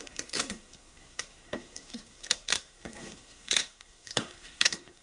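Rubber bands clicking and snapping off the plastic pegs of a bracelet loom as the finished bracelet is lifted off: a dozen or so small, irregular clicks.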